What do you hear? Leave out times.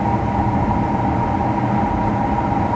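Steady room tone: a constant hiss with a low hum and a faint, unwavering high whine, with no change throughout.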